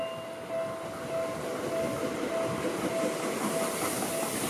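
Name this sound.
train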